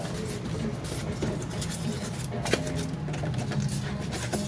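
Bench handling noises from a flat-screen TV and styrofoam blocks being set down: one sharp knock at the start, then a few faint clicks and taps.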